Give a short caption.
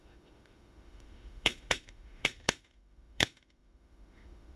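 Geese honking in rapid, evenly spaced runs of notes, with the calling stopping and starting several times.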